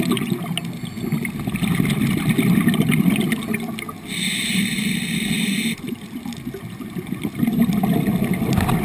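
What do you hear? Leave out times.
Underwater sound on a scuba dive.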